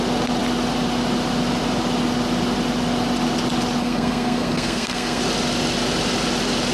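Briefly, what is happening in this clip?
A steady machine hum with one low steady tone and a few sharp clicks.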